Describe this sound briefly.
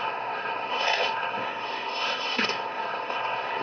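Handling noises from someone moving close by: a few light rustles and clicks.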